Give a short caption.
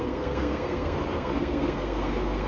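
Three Lego toy trains (Remote Control, Power Functions and Powered Up motors) running on plastic track: small electric motors and wheels rolling on the rails, a steady running noise without a break.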